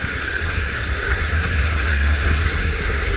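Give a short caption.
Go-kart engine running continuously through a race lap, with heavy low wind rumble on the microphone.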